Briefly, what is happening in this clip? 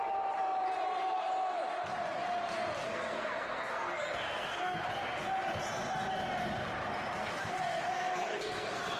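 Live basketball play on a wooden gym court: the ball bouncing as it is dribbled, sneakers squeaking, and players and coaches calling out, all echoing in the hall.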